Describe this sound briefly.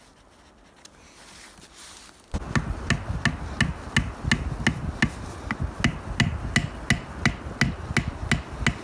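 A hatchet driving a tent stake into the ground.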